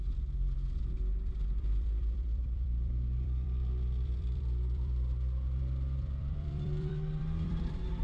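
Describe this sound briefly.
Turbine engine of a Mosquito ultralight helicopter running with its rotor turning, a heavy low rumble under a steady whine.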